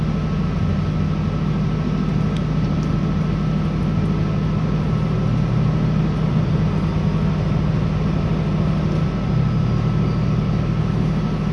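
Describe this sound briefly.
Northern Ireland Railways CAF 3000 class diesel multiple unit running at speed, heard from inside the passenger saloon: a steady low drone of engine and wheels on rail, with a thin steady high whine.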